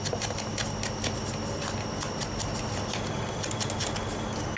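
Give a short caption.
Hands handling paper and small craft tools on a cutting mat: scattered soft clicks, taps and paper rustles.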